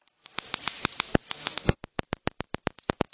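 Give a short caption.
Sparks from a restored 1890 Wimshurst machine snapping across the gap between its brass discharge balls while the discs spin.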